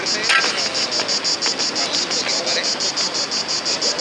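Insects chirping in a steady, evenly pulsed high-pitched trill, about seven pulses a second. A single short sharp sound stands out about half a second in.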